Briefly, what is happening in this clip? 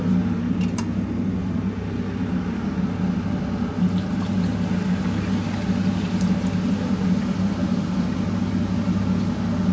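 Chicken pieces deep-frying in hot oil, a steady hiss and hum.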